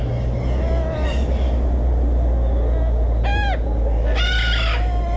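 Red-fronted macaws calling: loud calls at the start, then a short one about three and a half seconds in and a longer one about four and a half seconds in, with fainter lower calls between, over a steady low rumble.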